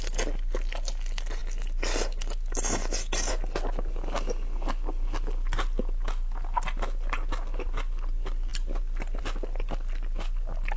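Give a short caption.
Close-miked eating of whole raw shrimp: shells crunching between the teeth and steady chewing, with many sharp clicks and a few louder noisy bursts.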